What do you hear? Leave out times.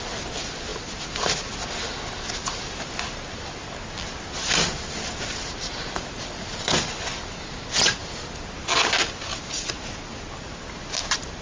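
Scissors cutting through a quilted nylon coat: irregular sharp snips amid the crinkling rustle of the shiny nylon fabric.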